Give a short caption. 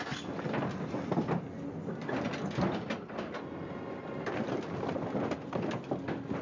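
Corrugated sheet steel crumpling, creaking and cracking as a Cat excavator's bucket presses down on it and its tracks roll over it, with the excavator's engine running.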